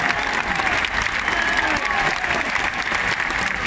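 Large crowd in a bullring applauding steadily, with voices calling out over the clapping.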